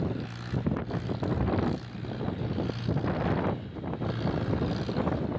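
Tractor diesel engine running steadily under load, pulling a loaded trolley, with gusts of wind rushing across the microphone.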